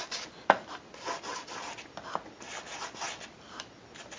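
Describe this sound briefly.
Ink blending tool scrubbing Broken China Distress Oxide ink onto paper pages.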